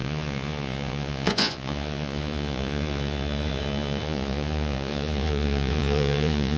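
Street traffic: a motor vehicle's engine rumbles steadily and grows louder over the last couple of seconds. A single sharp click sounds about one and a half seconds in.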